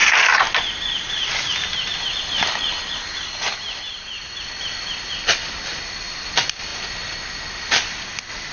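A brief rustle of dry leaf litter under footsteps and a long pole being moved, then scattered sharp clicks and knocks. A faint high chirping repeats about four times a second for a few seconds.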